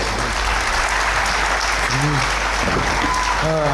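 Theatre audience applauding steadily as a scene ends, with a couple of faint spoken words under it.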